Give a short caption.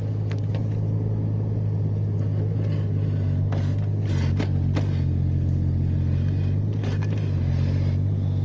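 Mini excavator's engine running steadily, a deep constant drone.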